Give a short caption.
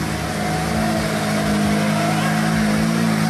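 Quad bike (ATV) engines revving up and down while driving through deep muddy water, with the rush and splash of water thrown by the wheels. The engine pitch drops and climbs again several times.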